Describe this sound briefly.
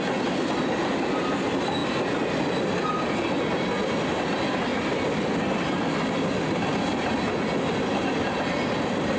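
A freight train's cars rolling past steadily on the rails, a continuous even rumble with no horn or break.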